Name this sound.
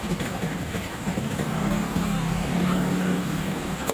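vehicle engine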